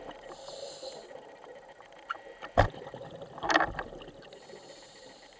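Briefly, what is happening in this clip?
Muffled underwater sound picked up through a diver's camera housing.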